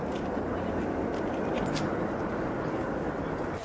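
Steady low outdoor background rumble, as of an open-air urban park, with a single faint click about two seconds in.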